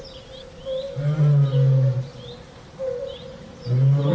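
A big cat growling: two long, low growls about a second each, over a jungle background of short, high chirping calls repeated every second or so.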